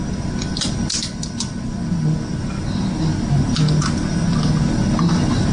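A few faint, sharp clicks and taps: a cluster of four or five about a second in, then two more about four seconds in.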